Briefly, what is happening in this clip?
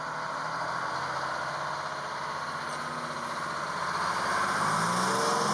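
Vintage fire engines' engines running as the trucks pull out and drive past one by one.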